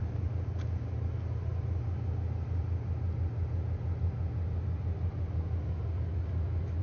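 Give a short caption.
Steady low rumble of a large container ship's engine and propeller as the ship passes close by under way.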